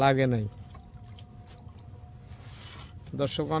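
A man speaks briefly at the start and again near the end. Between, a quiet stretch with a faint, steady, thin whine lasting about a second and a half.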